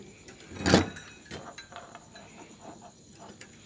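A short knock or clatter of tools being handled on a workbench about a second in, followed by faint small clicks and handling noises.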